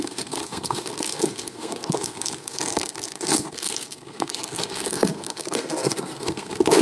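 Plastic packaging crinkling and tearing as a paintball mask is worked out of its wrapping, in irregular rustles and snaps, loudest about seven seconds in.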